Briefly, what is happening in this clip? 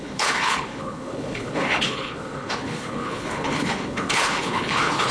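Hands handling and opening a small cardboard-and-plastic retail pack, giving several short rustles and crinkles.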